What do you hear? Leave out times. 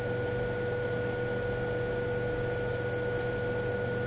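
Steady electrical hum and hiss carrying two faint steady tones.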